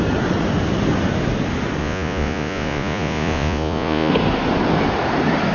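Ocean surf breaking and washing up the sand at the shoreline, a steady rushing wash, with wind buffeting the microphone.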